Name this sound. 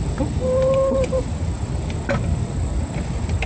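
chicken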